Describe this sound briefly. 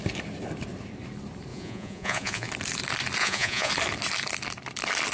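Foil trading-card pack wrapper crinkling as hands tear it open.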